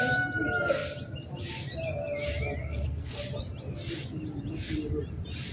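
The tail of a green junglefowl's call trails off in the first second, followed by a few softer, lower calls. Behind it, a rhythmic high-pitched pulsing repeats about every 0.7 seconds.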